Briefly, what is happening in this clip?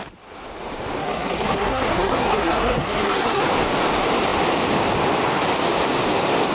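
Sea surf washing onto a sandy beach, with wind buffeting the microphone.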